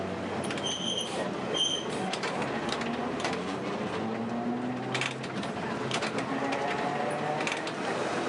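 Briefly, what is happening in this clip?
Electric street tram running on its rails, heard from inside the wooden driver's cab: a steady rumble of the wheels on the track.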